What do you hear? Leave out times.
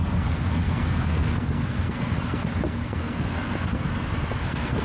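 Taxi engine and road noise heard from the car: low and steady while stopped.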